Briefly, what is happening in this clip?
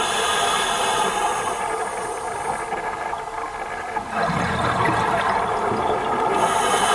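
Scuba diver breathing through a regulator underwater: a hissing inhale.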